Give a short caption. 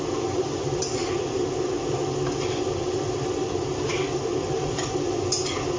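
A metal spatula stirring food frying in oil in a wok, with a few sharp clinks of metal on the pan. Under it runs a steady low hum.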